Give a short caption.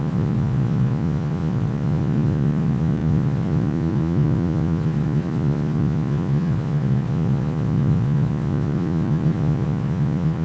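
Steady, noisy ambient drone with a low hum and a held tone that fades in and out.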